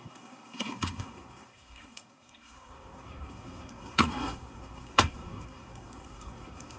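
A few short clicks and knocks of a small glass bottle being handled on a camp table, the sharpest about five seconds in as it is set down.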